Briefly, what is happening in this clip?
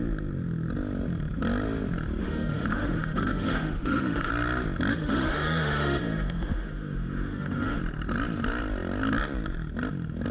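Race ATV engine heard from on board, revving up and falling off again and again under hard throttle, with frequent short knocks and rattles from the machine over rough ground.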